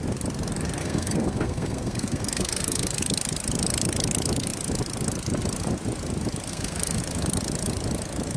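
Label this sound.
ocean waves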